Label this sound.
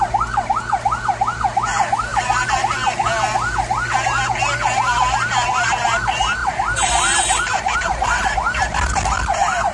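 siren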